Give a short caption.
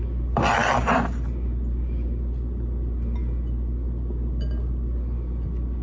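Chinese-style cleaver chopping fresh coriander on a cutting board.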